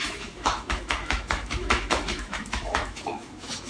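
Irregular clicking and tapping of dogs' claws and flip-flop footsteps on a tile floor as two dogs move around a person's feet.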